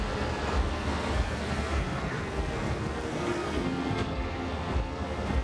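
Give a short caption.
Wind buffeting the microphone, a heavy, fluctuating low rumble over a steady outdoor din with faint voices.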